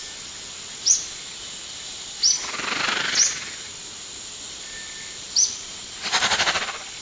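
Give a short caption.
Nature ambience.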